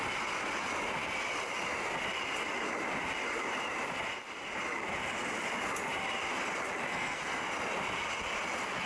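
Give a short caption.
Express passenger train passing close by at speed.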